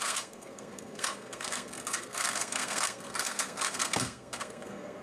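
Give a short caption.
A 3x3 speedcube being turned fast by hand: dense runs of plastic clicking and clacking as the layers turn, broken by short pauses. A few sharper single knocks stand out.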